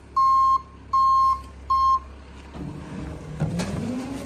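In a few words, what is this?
garbage truck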